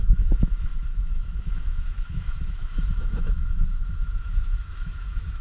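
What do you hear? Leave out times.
Wind rumbling on the microphone of a camera out on a kayak.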